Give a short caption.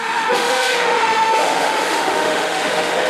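Union Pacific freight train's locomotive horn blowing a chord.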